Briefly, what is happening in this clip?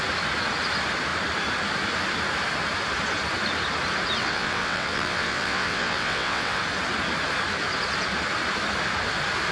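A steady, even rushing noise.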